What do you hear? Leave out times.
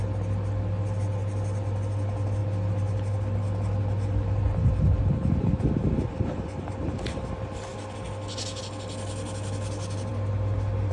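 Coloured pencil scratching across sketchbook paper in two spells of quick shading strokes, over a steady low hum.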